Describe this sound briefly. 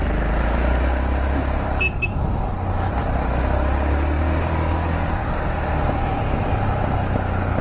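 Yamaha XT660's single-cylinder engine running under a rider, its speed stepping up and down through the gears.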